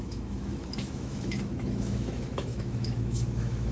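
Steady low machine hum of store equipment, with scattered light clicks and clinks.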